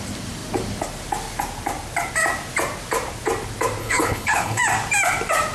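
Three-week-old American Bully puppy giving quiet, short, high-pitched cries, about three a second, growing louder toward the end.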